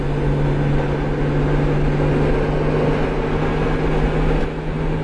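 Touring motorcycle engine running steadily at highway speed, heard from the rider's own bike as an even drone, under a constant rush of wind and road noise.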